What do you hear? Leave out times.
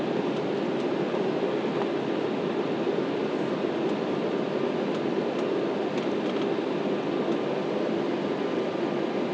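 Steady noise of a jet airliner's engines and rushing air heard inside the passenger cabin while climbing after takeoff, with a faint steady whine over it.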